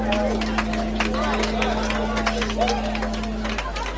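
Pub crowd chattering between songs, with scattered clicks and knocks, over a steady low hum that cuts out shortly before the end.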